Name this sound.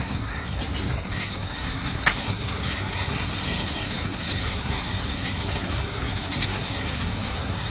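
ambient noise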